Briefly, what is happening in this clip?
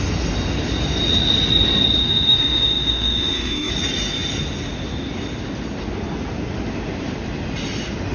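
Enclosed autorack freight cars rolling past with a steady rumble of wheels on rail.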